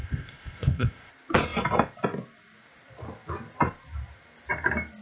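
Scattered computer keyboard keystrokes and mouse clicks on a desk, a handful of short faint clicks and soft knocks, the loudest cluster about a second in.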